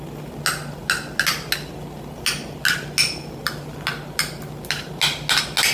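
Spoon clicking and scraping against a small plastic tub as soft cheese is scooped out: a string of light, irregular clicks, with a faint steady low hum underneath.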